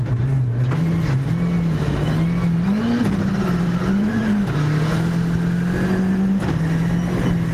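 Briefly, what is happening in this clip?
Škoda Fabia R5 Evo rally car's turbocharged 1.6-litre four-cylinder engine heard from inside the cockpit under hard driving.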